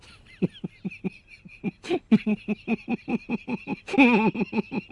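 Laughter in a fast, even run of short 'ha' bursts, about five a second, starting faint and getting louder after about four seconds.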